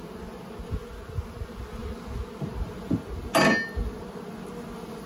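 Honeybees humming steadily from an open hive full of bees, with low handling bumps and one sharp, loud clack about three and a half seconds in that leaves a brief ring.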